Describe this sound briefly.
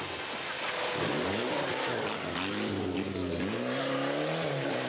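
Mitsubishi Lancer Evolution rally cars' turbocharged four-cylinder engines at full throttle, revving up through the gears in repeated rising pulls that drop back at each shift.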